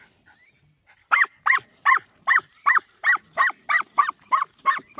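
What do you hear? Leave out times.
A hunting dog barking in rapid, evenly spaced barks at an armadillo holed up in its burrow.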